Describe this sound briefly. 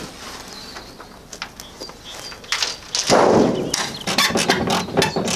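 Hand tools working at seized, corroded bolts on a Land Rover Series 3's body.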